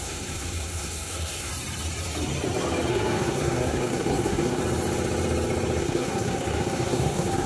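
Automatic band saw for toilet-paper and kitchen-towel logs running: a steady machine hum, joined about two and a half seconds in by a steady whine of several tones that holds.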